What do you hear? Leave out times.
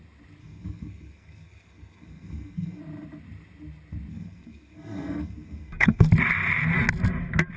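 Water sloshing and slapping against an aluminum boat hull, swelling into several loud splashy surges over a steady low rumble.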